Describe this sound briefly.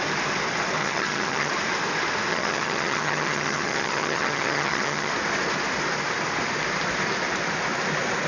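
Small waterfall pouring onto rocks, a steady loud rush and splash of falling water.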